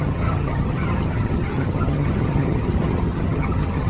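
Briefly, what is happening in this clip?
An intercity bus's engine drone and road noise, heard from inside the cabin while it drives at speed.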